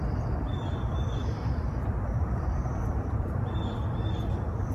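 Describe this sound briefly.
Outdoor ambience.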